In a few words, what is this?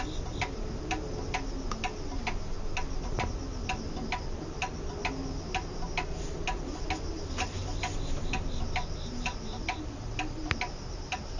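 ticking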